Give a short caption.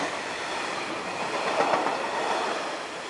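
Red SBB electric locomotive and its train passing close by.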